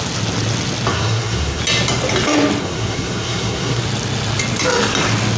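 Spatula stirring chicken mince and peas in a metal pan over a low sizzle, with a few sharp scrapes and knocks against the pan about one and a half, two and four and a half seconds in.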